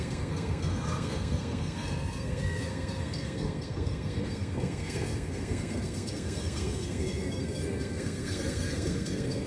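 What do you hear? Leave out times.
Freight train of covered hopper cars rolling past: a steady rumble of steel wheels on rail, with scattered clicks from the wheels over rail joints.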